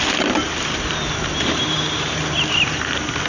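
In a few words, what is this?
plant rustling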